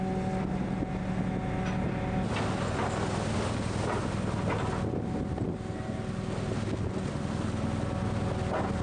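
A fishing trawler's engine droning steadily in a heavy sea, with waves rushing and crashing against the hull from about two seconds in and again near the end, and wind buffeting the microphone.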